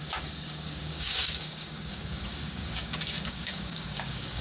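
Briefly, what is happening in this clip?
Masking tape being pulled off the roll and applied by hand.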